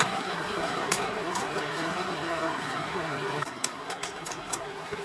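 A steady fan-like hum with a few faint light clicks of steel bowls being handled on the counter. The hum drops a little about three and a half seconds in.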